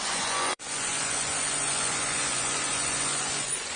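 Angle grinder cutting into a concrete floor, running loud under load with a steady high whine. It cuts out abruptly about half a second in and starts again, and near the end the whine rises in pitch.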